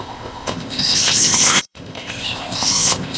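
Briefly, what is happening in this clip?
Animal calls.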